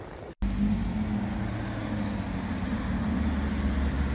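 Maserati GranTurismo's V8 engine running at low revs as the coupé drives slowly past, a steady low engine note that cuts in about half a second in after faint street noise.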